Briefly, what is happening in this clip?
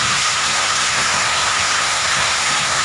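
Steady, even rushing hiss with a thin, steady high tone running through it, unchanging throughout.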